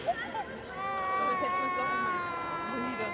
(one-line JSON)
{"title": "Domplatz, Salzburg, Österreich - Raumton Domplatz", "date": "2007-04-16 19:47:00", "description": "Etwas Näher. Die Besucher der Messe verabschieden sich vor der Kirche.", "latitude": "47.80", "longitude": "13.05", "altitude": "433", "timezone": "Europe/Vienna"}